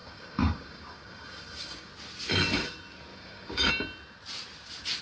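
An aluminium cooking pot and a non-stick frying pan knocking on a gas stove's metal grate as the pot is moved off the burner and the pan set down. There are three sharp knocks, the loudest about half a second in, and the last rings briefly like metal, followed by a few faint taps.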